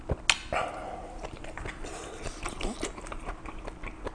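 Close-miked mukbang eating sounds: a person chewing a mouthful of rice and kimchi stew with wet mouth noises. There is a sharp click about half a second in, a brief hum just after it, and small scattered clicks and taps as chopsticks work in the lunchbox.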